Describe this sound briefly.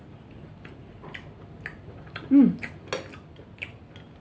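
Chopsticks clicking and scraping against a small ceramic bowl while eating, in many light, irregular taps.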